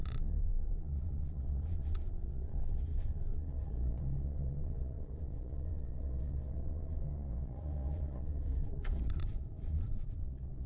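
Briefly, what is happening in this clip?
Car engine and road rumble heard from inside the cabin, the engine note rising and falling as the car moves slowly in traffic, with a few sharp clicks.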